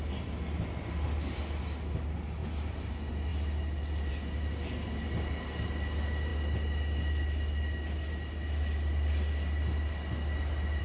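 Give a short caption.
Long Island Rail Road train wheels squealing as an electric train runs through the station switches.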